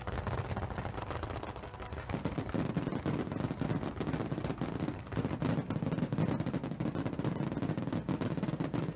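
Fireworks barrage (star mine) of shells fired in rapid succession from a row of ground mortars. It makes a continuous rattle of sharp launch and burst reports with crackling stars, which stops suddenly at the very end.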